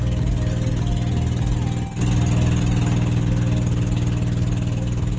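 Motorized outrigger boat's engine running steadily, with a brief drop about one and a half seconds in, after which it comes back a little louder.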